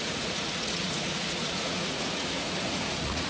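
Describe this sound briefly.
N gauge model trains running along the track: a steady rushing hiss of small wheels on rail with a low motor hum underneath.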